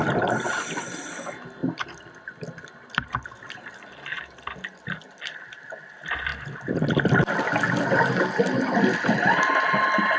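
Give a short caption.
Scuba regulator breathing heard underwater.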